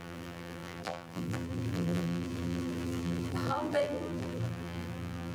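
A click as the plug goes in, then a small submersible aquarium pump starts about one and a half seconds in and hums steadily, driving nutrient water up into the living wall's drip irrigation tubing.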